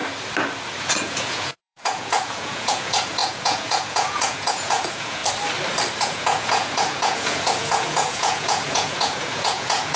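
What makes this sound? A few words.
ticking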